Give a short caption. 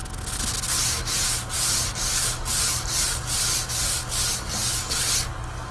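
Cloth rag wiping finish onto a wooden tabletop.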